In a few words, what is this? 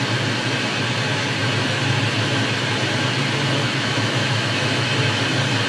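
lathe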